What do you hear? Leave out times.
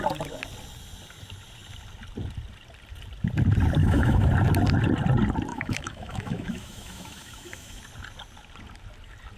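A scuba diver breathing underwater through a regulator, picked up by an underwater camera.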